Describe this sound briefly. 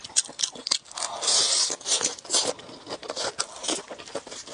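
Crunching and chewing of crispy fried chicken batter, close-miked, with wet mouth sounds.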